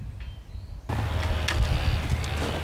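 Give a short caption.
Two sharp knocks from work on a metal fence gate.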